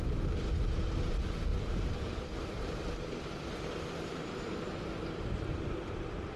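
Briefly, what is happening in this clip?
Ambulance engines idling with a steady low hum.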